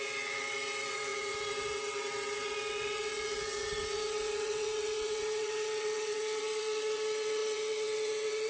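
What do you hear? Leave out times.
Benchtop thickness planer running with a steady high whine while planing rough-sawn cedar boards.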